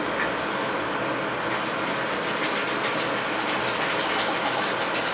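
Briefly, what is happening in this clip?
16mm film projector running, a steady mechanical whir and clatter.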